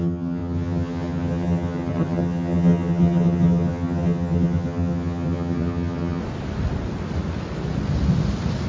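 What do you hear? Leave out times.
Steady heavy rain with rolling thunder.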